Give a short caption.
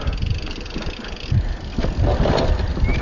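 Mountain bike rolling along a dirt and stone forest singletrack.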